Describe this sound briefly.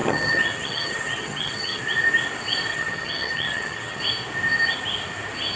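Nocturnal insect chorus, crickets among them, layering several calls.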